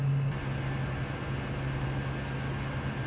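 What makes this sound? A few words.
fan hum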